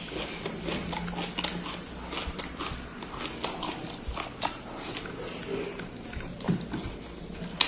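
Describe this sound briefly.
A person eating beef close to the microphone, chewing and biting with many small, irregular clicks and smacks. Faint throughout.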